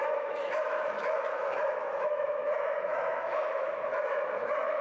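Dogs barking over and over in quick succession, over a steady hum.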